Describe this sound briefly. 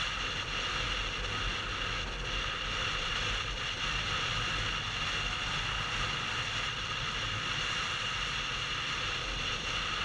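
Suzuki SV650's 645 cc V-twin engine running under way, mixed with wind rushing over a helmet-mounted microphone.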